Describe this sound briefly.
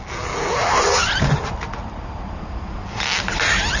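Rubber car tyres being lifted and shifted in a stack.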